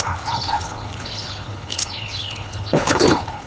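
Tin snips cutting a thin sheet of flexible stone veneer: a few small clicks and snips, then a louder crackling burst about two and a half seconds in.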